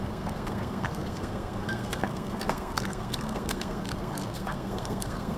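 Two small dogs, a Pomeranian and a Bichon Frise, chewing and biting pieces of dog pizza held out by hand: irregular wet munching clicks over a steady low hum.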